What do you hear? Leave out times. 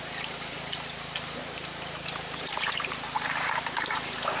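Live fish being handled in a plastic bucket of water: small splashes and trickles throughout.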